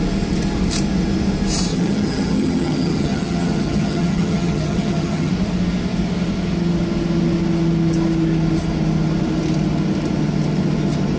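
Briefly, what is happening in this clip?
Cabin noise of a Boeing 737-800 taxiing after landing: the CFM56 jet engines run at idle with a steady low hum whose pitch drifts slightly, with a few brief clicks.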